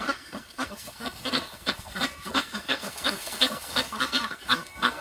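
Farm animals calling in a rapid run of short calls, about four a second.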